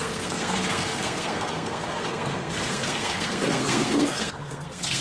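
Water running in a bathtub and splashing into a black plastic garbage can as the can is rinsed out. The rush eases for a moment shortly before the end, then surges again.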